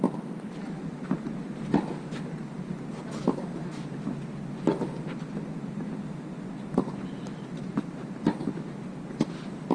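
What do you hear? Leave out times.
Tennis balls struck back and forth by racquets in a baseline rally: sharp pops.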